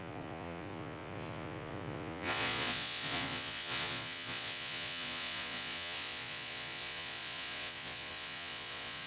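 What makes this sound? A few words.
welding arc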